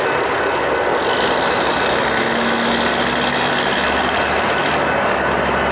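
Steady low rumble of a diesel freight train approaching from a distance, mixed with passing road traffic.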